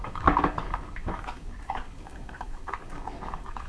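Cured silicone rubber mould being flexed and worked by hand to free a tightly wedged wooden infill: a run of irregular short creaks, rubs and clicks.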